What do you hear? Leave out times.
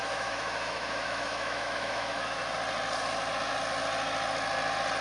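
Diesel farm tractor engine running steadily under load as it hauls a heavily loaded trolley, growing slightly louder as it comes closer.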